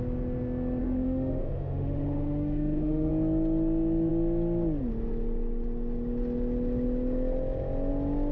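A Toyota GR Supra's 3.0-litre turbocharged inline-six accelerating hard on track. The engine note climbs steadily for about five seconds, drops sharply at a gear change about halfway, then climbs again.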